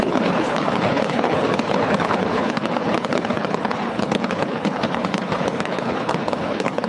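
Aerial fireworks bursting with a continuous dense crackle, many sharp pops a second.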